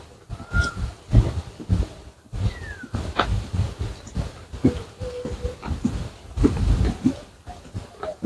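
Footsteps in rubber boots on a grassy, overgrown path, an irregular run of soft thuds. A few brief animal calls break in: a short high note about half a second in, a falling call about two and a half seconds in and a held call around four and a half seconds in.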